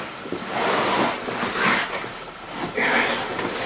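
Heavy woven Mexican rug swishing and rustling as it is shaken out and spread over a camp cot, in several swishes about a second apart.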